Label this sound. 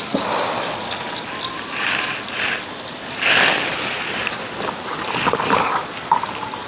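water lapping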